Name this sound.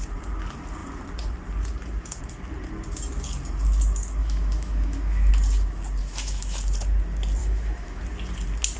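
slime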